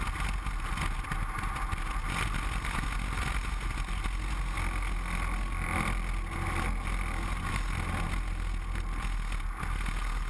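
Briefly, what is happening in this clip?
Great Lakes 2T-1A-2 biplane's four-cylinder Lycoming engine and propeller running steadily at low taxi power, loud and close, with air from the propeller rushing over the tail-mounted microphone.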